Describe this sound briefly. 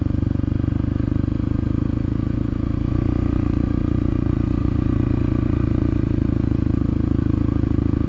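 Enduro motorcycle engine running steadily while riding a rocky, sandy trail.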